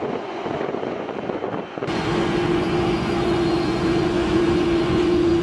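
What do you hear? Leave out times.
Jet airliner engines: a whine rising in pitch as they spool up over a deep rumble that grows louder.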